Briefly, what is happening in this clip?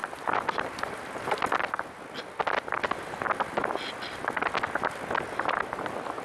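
Catrike 700 recumbent trike ridden fast on a paved trail.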